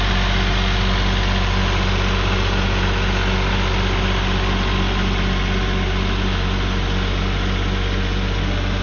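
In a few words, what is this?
tractor engine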